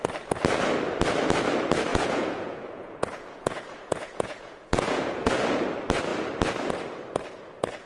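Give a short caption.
Lesli Scissorman firework compound battery firing: a continuous run of shots bursting in the air, with dense crackling and popping from its strobe (Blinker) stars. The volleys come in waves, each starting loud and tailing off before the next.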